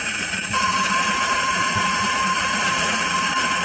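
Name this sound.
alert tone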